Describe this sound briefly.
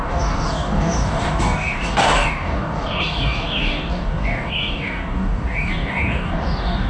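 Small birds chirping and calling over and over.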